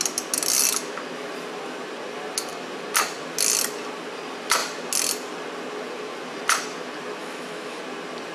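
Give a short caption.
Ratchet wrench clicking in irregular short bursts and single sharp clicks as a 12-valve Cummins engine is turned over by hand, rotating the Bosch P pump's governor flyweights.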